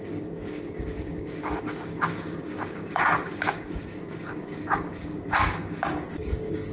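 Corrugated cardboard being handled: a small cardboard tube is worked into a hole in a cardboard box, giving a string of short taps and scrapes, the two loudest a little before halfway and about three-quarters of the way through.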